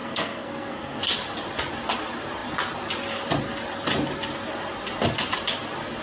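Canister vacuum cleaner running with a steady hum, the nozzle knocking and clicking against the floor now and then as it is pushed along.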